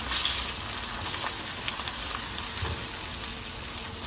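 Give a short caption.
Beaten eggs sizzling in a square frying pan on a gas stove while a silicone spatula stirs and scrapes them into scrambled curds.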